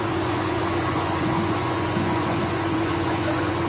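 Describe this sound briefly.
Crawler-mounted drilling rig's engine running steadily, an even mechanical drone with a constant hum.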